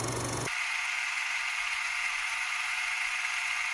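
Steady hiss-like noise. Under a second in, its low rumble cuts off abruptly, leaving a thinner, higher hiss.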